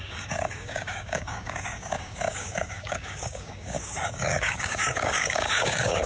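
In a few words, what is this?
dog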